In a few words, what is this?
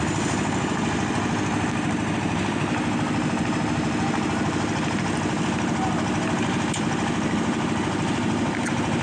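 backhoe loader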